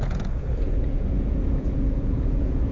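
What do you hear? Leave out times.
Peterbilt 389 semi truck cruising at highway speed: a steady diesel engine drone under road and tyre rumble.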